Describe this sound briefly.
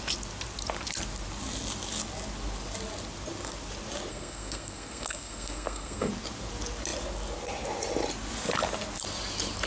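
Close-up chewing of a soft eclair filled with whipped cream, with sharp mouth smacks and clicks now and then.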